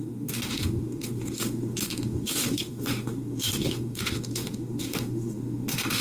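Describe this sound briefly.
Plastic Lego pieces clicking and tapping as they are handled and pressed together.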